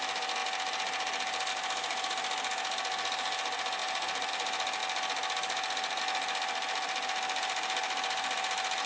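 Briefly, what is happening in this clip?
Super 8 film projector running steadily, its mechanism and motor giving a constant whine.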